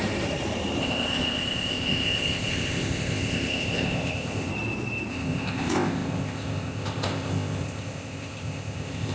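Heavy road traffic, a bus and a truck, passing close by: a low engine and tyre rumble that swells towards the middle and eases off, with a steady high whine above it. A single sharp click about six seconds in.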